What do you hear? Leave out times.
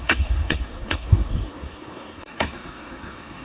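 Hammer driving nails into bamboo poles.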